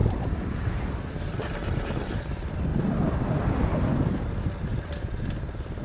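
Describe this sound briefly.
Small gas engine of a custom hybrid motorized bicycle running while riding at road speed, buried in heavy wind rumble on the helmet-mounted microphone.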